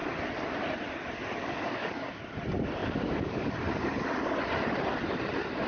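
Steady rushing hiss of wind on the microphone mixed with the scrape of snow under a board or skis carving downhill at speed.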